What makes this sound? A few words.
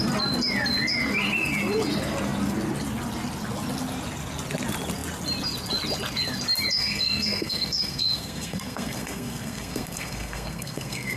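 songbird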